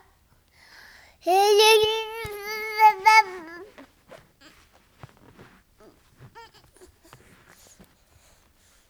Sound effects > Human sounds and actions
Recording of 1 year old sad and happy